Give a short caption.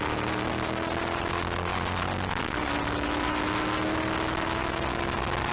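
1984 XD Group C Ford Falcon's V8 racing under hard throttle, heard from its front bumper: the engine pitch climbs in four long pulls through the gears, over loud wind and road noise.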